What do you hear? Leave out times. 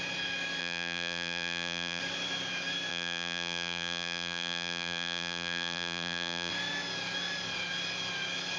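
Makita electric rotary polisher with a wool pad running steadily, buffing compound into a solid surface countertop to a gloss.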